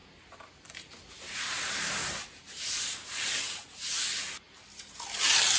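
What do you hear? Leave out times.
A hand rubbing across a large sheet of watercolour paper.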